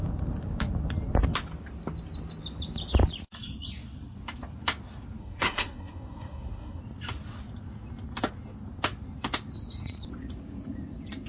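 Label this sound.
rolling pin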